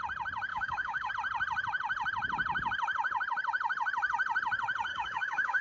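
Police car siren sounding a fast yelp, its pitch sweeping up and down about seven times a second.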